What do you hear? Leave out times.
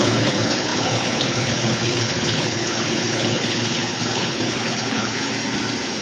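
Steady rushing hiss with a low hum: the small electric motors and wheels of H0-scale model trams running on the layout's track.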